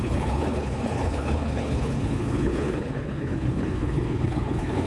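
Cadillac CTS-V coupe's supercharged 6.2-litre V8 running at low revs with a deep, steady exhaust note as the car rolls slowly past and pulls away.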